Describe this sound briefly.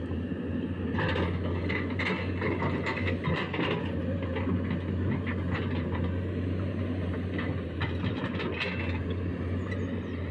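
Komatsu excavator's diesel engine running steadily under load while its bucket digs into soil full of stones, with bursts of scraping clatter and knocks from rock several times.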